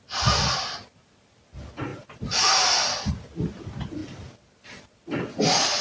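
A person breathing, three long audible breaths about two and a half seconds apart.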